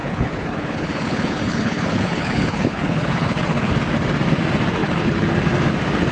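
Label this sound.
car engine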